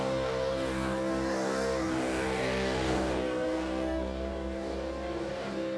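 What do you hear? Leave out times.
Chevrolet pulling pickup's engine running at high, steady revs under heavy load as it drags the weight-transfer sled.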